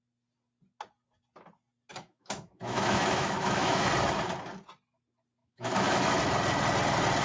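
Sewing machine stitching a short side seam in knit fabric in two runs about a second apart, the second longer, after a few light clicks of handling.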